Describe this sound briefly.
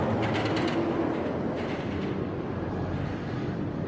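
Rocky Mountain Construction (RMC) roller coaster train running along its track with a loud, continuous rumble.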